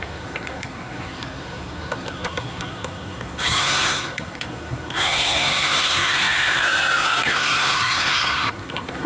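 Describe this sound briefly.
Electric screwdriver driving a screw. A short burst of the motor comes first.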